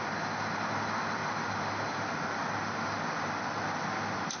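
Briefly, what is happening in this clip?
Steady background noise with no speech.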